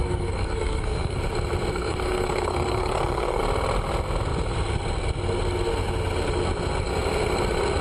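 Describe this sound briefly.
Yamaha motorcycle engine running steadily as the bike rides along, heard through a mounted action camera with a constant low rush of wind and road noise.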